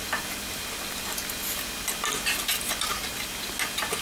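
A few faint, sharp clicks and ticks: small metal handling noises as a resistor lead on an amplifier's metal chassis is worked at and tugged in an effort to free it from its terminal. They come bunched about two seconds in and again near the end.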